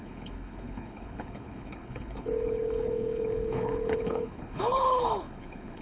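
A car horn sounding one steady note for about two seconds as a crash happens at the intersection ahead. Just after it comes a short, louder squeal that rises and then falls in pitch, with a noisy burst.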